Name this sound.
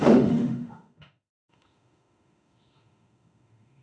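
thud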